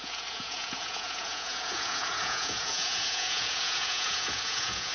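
Potato slices frying in butter in a pot sizzle as tinned tomato purée is scraped in off a plate and stirred with a wooden spoon. The sizzle grows louder over the first two seconds and stays loud.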